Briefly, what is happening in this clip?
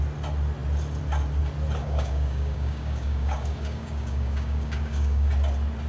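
Boots stepping on the rungs of an aluminum extension ladder as a man climbs with a heavy bundle of roofing shingles.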